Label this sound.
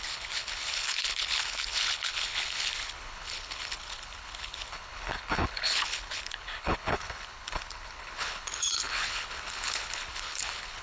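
twigs and bark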